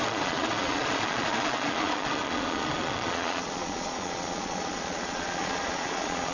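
Steady hum of a machining center's hydraulic power unit, its electric motor and pump running. About three and a half seconds in the sound changes abruptly to a steady machine hiss with a faint high whine.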